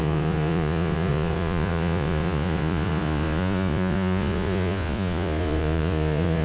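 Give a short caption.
Dallara Stradale's turbocharged Ford EcoBoost four-cylinder heard from inside the cabin, pulling hard through the gears. Its pitch climbs and steps down at each gear change.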